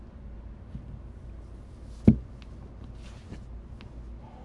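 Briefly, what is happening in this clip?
Handling noises at a work table.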